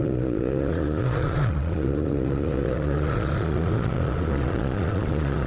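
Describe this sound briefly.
A car driving on a road.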